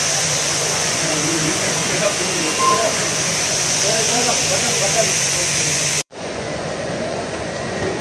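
Steady hiss and low hum of an airport terminal's indoor ambience, with faint distant voices. About six seconds in, the sound cuts off for an instant and comes back duller and a little quieter.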